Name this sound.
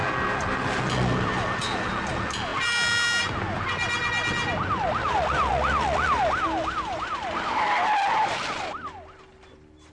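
siren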